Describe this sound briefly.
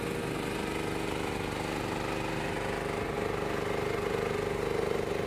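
Small outboard motor on a bamboo raft running at a steady speed, an even engine hum throughout.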